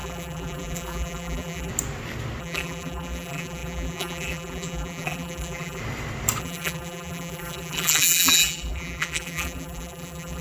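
Small metallic clicks and clinks as a hand-held threaded bushing-compression tool is worked, then a loud, brief metal clatter about eight seconds in as the steel tool parts are put down on the floor. A steady low hum runs underneath.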